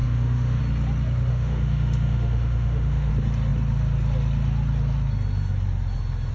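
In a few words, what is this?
diesel engine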